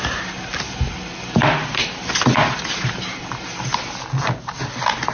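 Knocks and taps from a paperback book being handled and set down: three sharp ones between about one and a half and two and a half seconds in, and a few softer ones near the end.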